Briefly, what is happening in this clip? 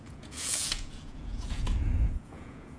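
A plastic spoon of salmon roe handled close to a condenser microphone: scattered small clicks and rustles.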